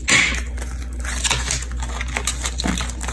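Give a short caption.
Clear plastic sleeve pages of a ring-binder photocard album crinkling and rustling as they are handled and turned.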